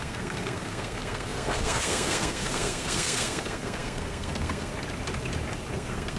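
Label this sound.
rain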